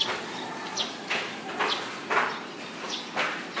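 Birds chirping outside in short, irregular calls over a steady background hiss.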